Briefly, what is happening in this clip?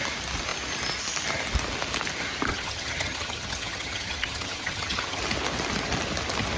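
Light rain falling on forest foliage: a faint, even hiss with scattered drops ticking now and then.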